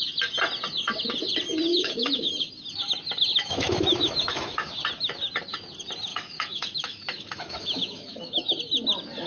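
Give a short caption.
Pigeons cooing low, over constant high chirping and twittering from the feeding flock.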